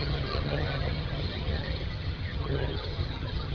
介壽獅子市場, Nangan Township - Walking through the market
Walking through the market, Traffic Sound